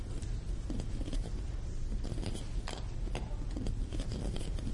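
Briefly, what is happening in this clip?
Small balls being played with and handled: scattered light clicks and taps at irregular moments, over a low steady hum.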